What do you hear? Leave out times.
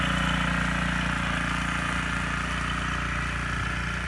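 Small engine of a walk-behind grass mower fitted with a front snow blade, running steadily as it pushes snow along a lane.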